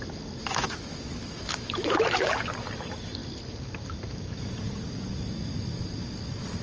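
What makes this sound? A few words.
kayak paddle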